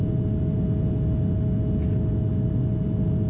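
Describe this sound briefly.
Steady cabin noise of an Embraer 175 in its climb: a dense low rumble of the GE CF34 turbofan engines and the airflow over the fuselage, with a steady droning tone running through it.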